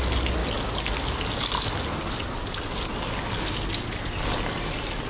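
Water being poured onto garden soil to water a freshly planted seedling: a steady trickle with a brief louder splash about one and a half seconds in.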